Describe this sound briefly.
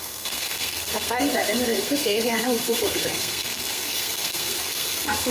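Shallots, tomatoes and garlic sizzling in oil in a steel pan, stirred with a perforated steel ladle.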